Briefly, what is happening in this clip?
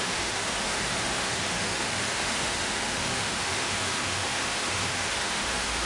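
Heavy tropical downpour, a steady dense hiss of rain.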